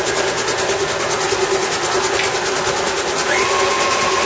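KitchenAid stand mixer running with a fast, even mechanical rhythm while its beater works butter, sugar and an egg in the bowl. About two-thirds of the way through, a whine rises in pitch, then holds higher, and the sound gets louder.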